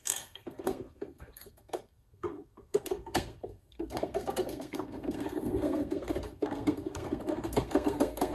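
A screw being set and then driven by a screwdriver into the plastic housing of a Brother sewing machine. There are a few scattered clicks at first; from about halfway it becomes a continuous rapid clicking and scraping as the screw is turned in.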